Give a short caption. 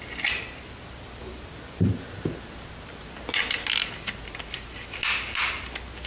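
Piston ring compressor being tightened around a piston with a ratchet.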